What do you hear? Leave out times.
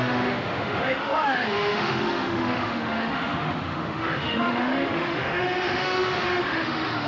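Stock-car racing engines running around the track, their pitch rising and falling as the cars pass and throttle through the turns, with indistinct voices nearby.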